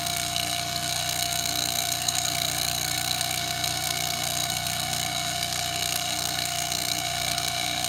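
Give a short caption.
Homemade Adams-type linear motor driving the glass piston of a DIY Stirling heat pump, running with a steady mechanical hum made of several held tones.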